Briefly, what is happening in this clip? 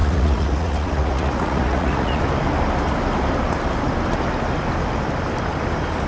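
Steady outdoor ambience: an even hiss.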